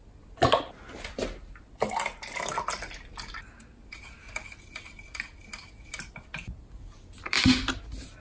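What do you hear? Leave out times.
Bottles and a plastic measuring jug being handled on a kitchen countertop: scattered knocks and clicks.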